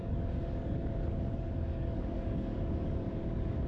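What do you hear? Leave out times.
KTM Duke 200's single-cylinder engine running while riding through city traffic, its pitch drifting gently up and down with the throttle over a steady low rumble.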